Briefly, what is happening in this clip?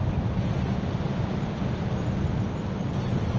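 Waves breaking on a sandy beach: a steady rush of surf mixed with wind.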